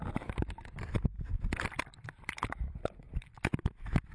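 Water sloshing and splashing right at the microphone: a quick, irregular run of sharp knocks and clicks over a low rumble.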